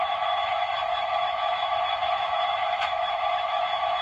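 Bachmann Class 66 model locomotive's sound decoder playing the diesel engine at idle through its small onboard speaker, a steady hum with no deep bass, while the model stands still. A single short click sounds about three seconds in.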